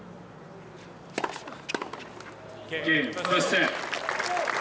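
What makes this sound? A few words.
tennis ball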